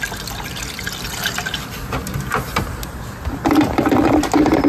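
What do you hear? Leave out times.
Engine coolant being poured into the overflow reservoir.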